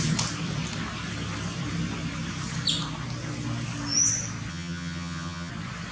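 A few short, high bird chirps, one falling in pitch about three seconds in and the loudest about four seconds in, over a faint steady low hum.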